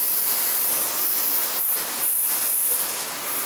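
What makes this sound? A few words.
leaking can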